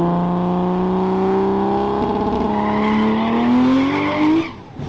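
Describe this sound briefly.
Burnout cars on a skid pad.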